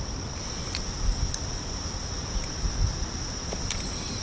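Insects buzzing in one steady high-pitched band, over a low rumble and a few faint clicks.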